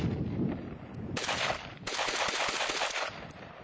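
AK-47 rifle firing on automatic in three bursts: a short one at the start, another about one and a half seconds in, and a longer one of about a second beginning two seconds in.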